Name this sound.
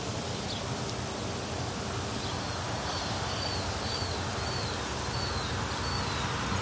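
animal chirping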